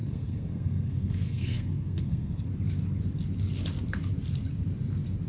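Steady outdoor background noise: a constant low rumble with a few faint high chirps and ticks, and a fast, even, high-pitched pulsing throughout.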